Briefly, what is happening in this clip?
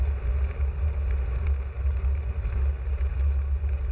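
Loud, steady wind rumble on the microphone of a camera riding along on a moving bicycle, with small ticks and knocks from the ride.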